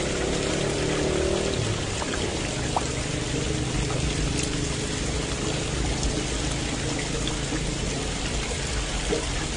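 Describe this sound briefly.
Water of a stream flowing and trickling steadily.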